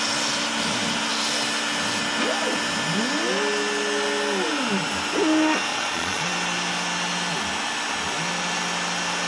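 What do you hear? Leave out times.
Bosch Colt trim router running steadily with a 1/32-inch single-flute bit, cutting foam board on an OX CNC machine. Over it the machine's stepper motors hum in pitched tones that rise, hold and fall as the axes speed up, travel and slow down between moves.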